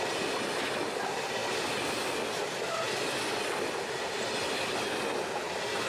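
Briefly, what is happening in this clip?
Long freight train of loaded timber wagons rolling past close by: a steady loud rumble of steel wheels on the rails with a regular clacking as each wheelset passes.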